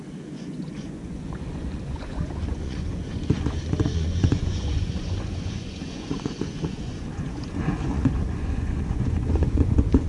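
Wind rumbling on the camera microphone, with rustling and small clicks from handling the rod and a Daiwa Legalis spinning reel as a small fish is reeled in and lifted out of the water.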